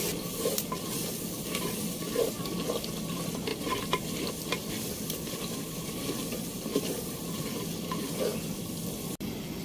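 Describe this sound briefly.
Wooden spatula stirring and scraping a frying masala in a clay pot, over a steady frying hiss, with scattered knocks of the spatula against the pot.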